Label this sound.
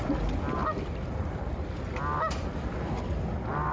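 goose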